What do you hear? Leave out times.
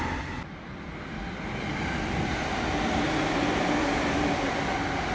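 JR E261-series limited express Saphir Odoriko passing straight through a station. The rushing rail noise.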